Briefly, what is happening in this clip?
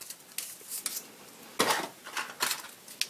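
Packaging being handled during an unboxing: irregular crinkling and rustling of paper leaflets and plastic wrap, with light knocks of a card box tray and accessories set down, and plastic film being pulled off a charger plug.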